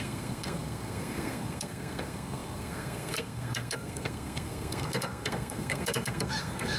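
Ratchet handle of a scissor jack clicking: a few scattered clicks at first, then quicker, irregular clicking through the second half.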